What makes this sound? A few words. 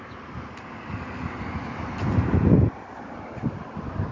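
traffic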